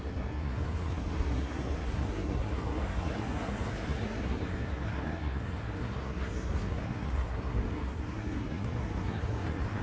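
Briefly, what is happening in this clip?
Wind buffeting the microphone.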